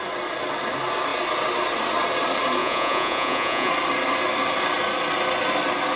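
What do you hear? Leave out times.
Homemade electric coconut grater, a motor on a metal stand, running steadily while a half coconut is pressed against its spinning grater head and the flesh is shredded off.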